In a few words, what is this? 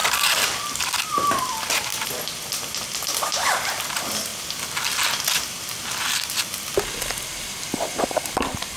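frying pan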